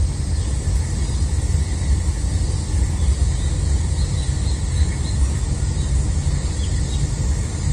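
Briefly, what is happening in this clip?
Steady low background rumble of outdoor ambience.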